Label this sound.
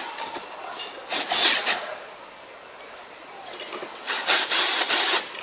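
cordless drill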